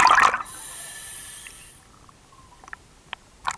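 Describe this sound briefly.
Scuba diver breathing through a regulator underwater.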